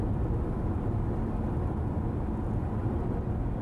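Steady low rumble of engine and road noise of a car driving at highway speed, heard from inside the cabin through a dashcam's microphone.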